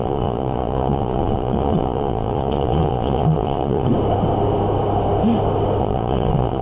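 Steady low hum of room background noise, with a few faint clicks scattered through.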